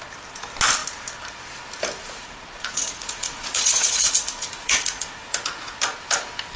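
Clicks and small ticks from handling a new electrical outlet, its stiff wire and a screwdriver: one sharp click about half a second in, a quick patter of light ticks in the middle, and two more sharp clicks later on.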